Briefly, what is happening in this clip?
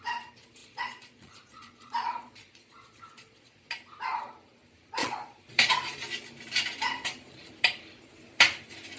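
Small steel hydraulic-jack parts clinking against a metal tray and a brush scrubbing them in liquid, with a dog barking repeatedly in the background.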